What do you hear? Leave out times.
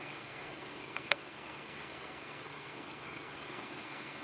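Steady low hiss with a faint hum.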